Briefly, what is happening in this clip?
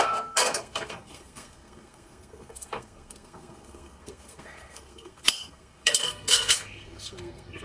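Dishes and cutlery clattering: a ceramic plate being handled, and a metal utensil clinking and scraping on a plate.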